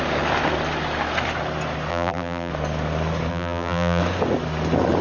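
Off-road 4x4's engine running steadily at low speed on a rough track, its hum rising a little about three and a half seconds in, over tyre and wind noise with scattered short knocks.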